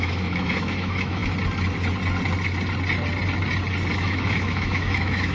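Kubota DC-70 combine harvester's diesel engine and machinery running steadily under load while it cuts rice, a continuous low drone with a higher steady whine over it.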